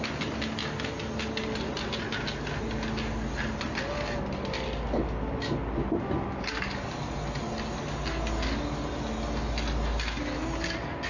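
Aerosol spray-paint can hissing in bursts as pink paint is sprayed onto poster paper, with short pauses between passes.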